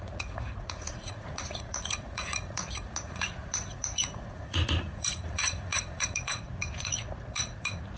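Metal spoon scraping and tapping minced garlic out of a bowl into a pot of thick tomato sauce: a run of sharp clinks, two or three a second, with heavier knocks about five seconds in and again near the end.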